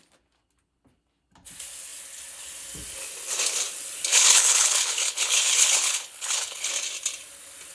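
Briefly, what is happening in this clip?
Small mineral filter stones clink into a stainless steel bowl.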